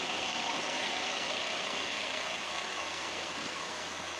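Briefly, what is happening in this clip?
A fishing boat's engine running and its wake churning the water as the boat heads away, a steady rush that slowly fades.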